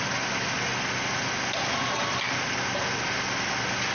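Steady engine-like hum with two sharp metallic clinks, about one and three-quarter and two and a half seconds in, from steel beams and fittings being knocked and worked loose while a steel frame is dismantled.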